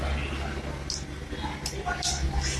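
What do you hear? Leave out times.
Small metal parts of a disassembled Caterpillar C9 fuel injector clinking against a stainless steel parts tray as they are handled.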